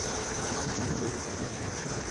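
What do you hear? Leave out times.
Rebuilt Chevrolet 400 small-block V8 idling steadily, heard close up under the open hood; the owner says it runs excellent.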